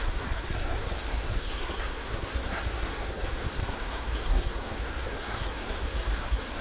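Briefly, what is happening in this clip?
Wind rumbling on the microphone, with a few faint, scattered calls from a duck and her ducklings.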